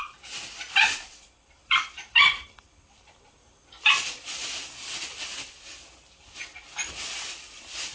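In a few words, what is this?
dog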